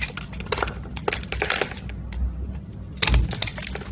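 A bar of soap being crumbled and cracked apart by hand, flaking with dense crackling and snapping. There are two spells of crackling with a short pause in between.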